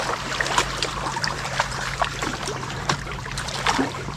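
Water splashing and sloshing at the surface as a fish strikes repeatedly at a topwater lure being retrieved, in a run of short irregular splashes, the loudest near the start and about three and four seconds in.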